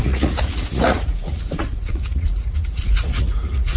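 Scratchy rustling and brushing of woven titanium lava-fibre exhaust heat wrap being wound by gloved hands around a header pipe held in a vise, with sharper scrapes about a second in and near the end.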